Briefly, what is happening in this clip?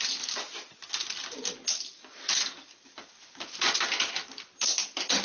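Plastic clothes pegs clicking and clattering irregularly as an African grey parrot rummages through a plastic basket of them with its beak and tosses some out onto the sink.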